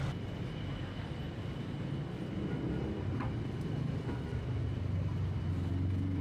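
Passenger jeepney's engine and road rumble heard from inside the cabin, with one sharp click a little past the middle.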